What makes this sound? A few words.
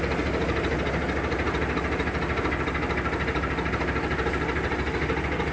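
boat engine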